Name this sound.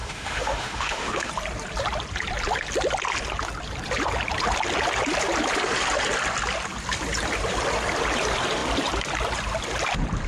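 waves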